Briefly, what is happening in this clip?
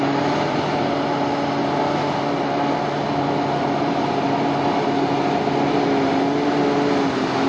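Freightliner Cascadia semi truck with a refrigerated trailer rolling slowly past at low speed.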